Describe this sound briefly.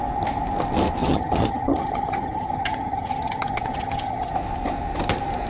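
Light, irregular clicks and taps of a wooden toy train car being handled and set onto plastic track.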